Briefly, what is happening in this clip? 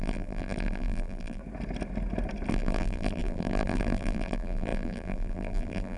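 Mountain bike rolling fast over a stony singletrack, heard from a bike- or rider-mounted camera: a steady rumble of wind and tyre noise, with frequent small rattles and knocks from the bike over the stones.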